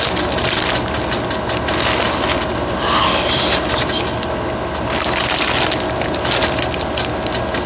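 Clear plastic bag crinkling in irregular crackles as a foam squishy is handled and squeezed in it, over a fan's faint steady hum.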